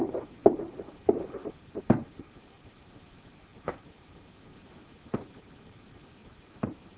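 Pen on an interactive whiteboard: quick taps and short strokes, several in the first two seconds as a number is written, then three single taps about a second and a half apart.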